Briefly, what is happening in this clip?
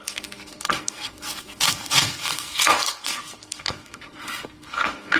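An onion being cut and peeled by hand on a plastic cutting board: knife strokes through the onion onto the board, and the dry papery skin crackling and tearing as it is pulled off.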